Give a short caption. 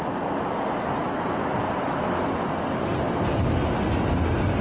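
A JR 185-series electric train approaching along the rails.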